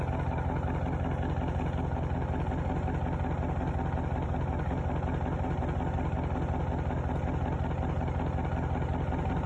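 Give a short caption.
2020 Dodge Charger Scat Pack Widebody's 6.4-litre HEMI V8 idling steadily through an exhaust with the mid mufflers cut out.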